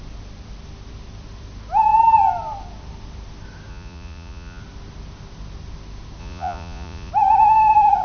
tawny owls calls and approaching thunderstorm ... xlr SASS on tripod to Zoom H5 ... bird calls ... pheasant ... little owl ... red-legged partridge ... there is clipping ... unattended recording ... first real thunderclap at 17:20 ... still don't know why low level rumbles set the pheasants calling ... not one or two ... most of them ... 0